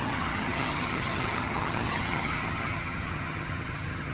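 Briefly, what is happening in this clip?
Diesel engine of an Alexander Dennis Enviro400 double-decker bus running with a steady low hum as the bus moves slowly to a junction, turns out and pulls away. Road traffic noise swells and fades over it several times.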